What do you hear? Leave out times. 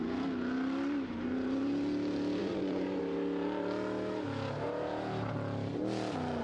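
Off-road prerunner truck engine running hard at high revs, charging at a step-up jump.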